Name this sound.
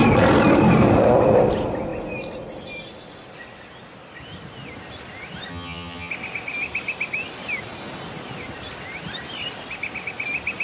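lion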